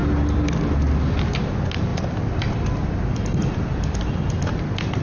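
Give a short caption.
Typing on a computer keyboard.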